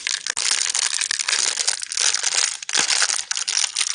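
Plastic trading-card pack wrapper crinkling as hands work it open, a dense run of crackles; the pack is fiddly to open.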